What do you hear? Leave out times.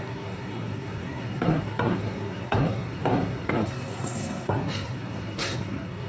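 Meat cleaver striking a wooden log chopping block while cutting mutton.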